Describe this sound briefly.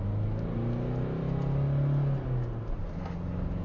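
Isuzu D-Max Hi-Lander's four-cylinder turbo-diesel engine heard from inside the cabin on the move.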